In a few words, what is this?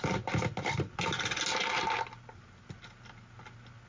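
spice shaker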